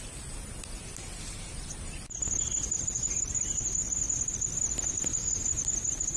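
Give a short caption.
Insects trilling: a faint steady high whine.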